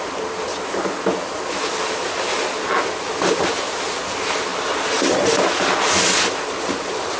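Long cardboard tripod box being handled with gloved hands: a few light knocks as it is lifted, turned and set down, and a short scraping rustle about six seconds in, over a steady background hiss.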